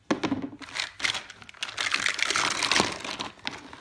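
Crinkling, crackling plastic packaging as a toy set is opened, with sharp clicks of hard plastic pieces among it.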